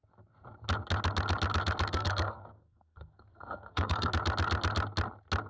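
Paintball marker firing in rapid bursts, about nine shots a second: a burst of a second and a half about a second in, another of about a second starting about four seconds in, then two single shots near the end.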